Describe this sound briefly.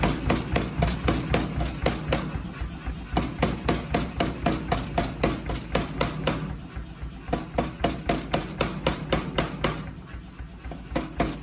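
A power hammer striking a handled top tool on a glowing stainless steel bar held in tongs, drawing the bar down.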